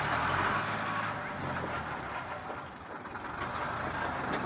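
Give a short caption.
Belarus tractor's diesel engine running under load while pushing a trolley loaded with bricks.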